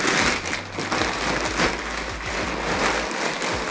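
Black plastic poly mailer bag crinkling and rustling continuously as it is pulled open by hand and the wrapped contents are drawn out.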